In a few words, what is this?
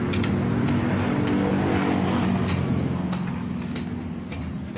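vehicle engine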